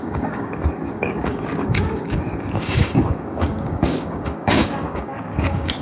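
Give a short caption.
A person chewing and biting while eating fish head soup, with many small irregular clicks throughout.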